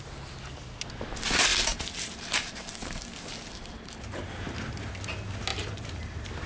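Close rustling and handling sounds of clothing as someone gets dressed. A sharp rustle comes about one and a half seconds in and a smaller one about a second later, over a low steady hum.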